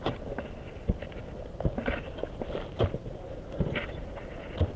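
Ice axe and crampon placements striking firm snow on a steep slope: sharp crunching impacts, about seven in five seconds at an uneven pace, the loudest near the end.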